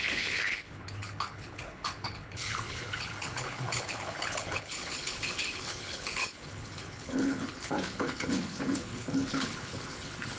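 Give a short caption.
Stovetop frying: utensils knock and scrape against pans and plates.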